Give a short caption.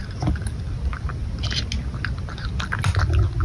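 A domestic cat eating dry kibble: faint, irregular crunching as it bites and chews. The crunches come in short spells of several at a time with pauses between.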